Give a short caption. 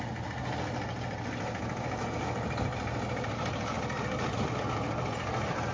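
Small engine of a monorail power car running steadily, getting louder as the train approaches along its beam track.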